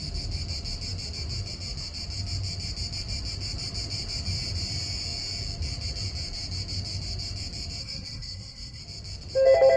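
Cicadas chirping in a dense, steady, rapidly pulsing chorus. Near the end a telephone starts ringing, louder than the insects.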